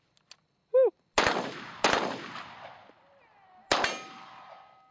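A short beep, then three gunshots about a second or more apart, each a sharp double crack with a long echoing tail. After the third shot a steel target rings on with a steady metallic tone.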